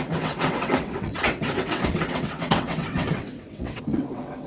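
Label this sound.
plastic packet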